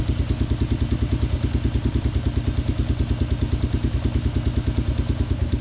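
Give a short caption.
Yamaha Big Bear 350 ATV's single-cylinder four-stroke engine idling steadily, a rapid, even putter.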